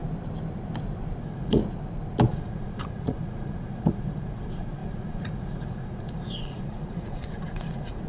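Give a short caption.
Trading cards being handled: a few soft clicks.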